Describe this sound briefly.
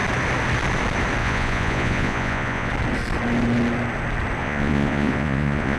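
Loud, continuous wind rush buffeting the onboard FPV camera's microphone on a Flyzone Calypso electric RC glider in flight, with the steady low hum of its electric motor and propeller underneath.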